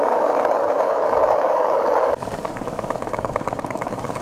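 Skateboard wheels rolling over asphalt with a steady rolling noise. A little over two seconds in it changes suddenly to quick rattling clicks as the wheels run over the joints of stone paving tiles.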